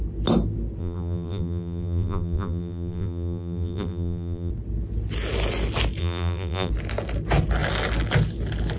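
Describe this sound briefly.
Close-up handling sounds of slime play: scattered small taps, rustles and a few sharp clicks as small items are handled over a slime tray.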